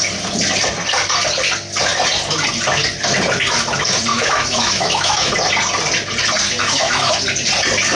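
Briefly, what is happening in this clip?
Water running from a kitchen tap into the sink while hands and a plate are washed under it, with small knocks and clinks scattered throughout.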